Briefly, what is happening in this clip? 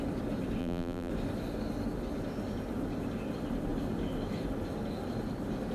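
Steady road and engine drone inside a moving Honda car's cabin, even throughout as it cruises along a city street.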